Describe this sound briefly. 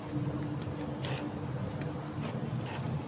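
Steady hum in a metro station concourse.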